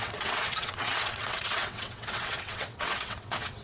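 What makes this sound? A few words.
aluminium foil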